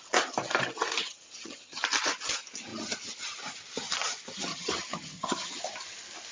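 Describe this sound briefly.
Plastic parcel mailer and bubble wrap being torn open and pulled apart by hand.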